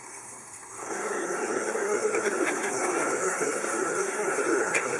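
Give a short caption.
Vegetables stir-frying in a hot wok over a fire.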